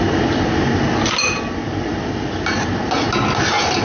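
A metal spoon clinks once against a stainless steel pot with a brief ring about one and a half seconds in. From near the end it scrapes repeatedly around the pot, stirring the thickening kiwi-and-orange jam.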